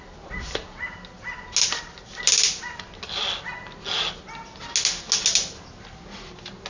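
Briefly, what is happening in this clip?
Ingco cordless drill's motor run in short trigger pulses: many brief whirs.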